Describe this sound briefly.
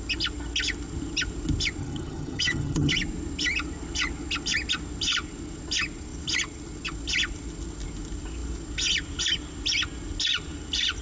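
Peregrine falcon chicks begging for food: many short, high-pitched calls in quick irregular runs over a steady low hum.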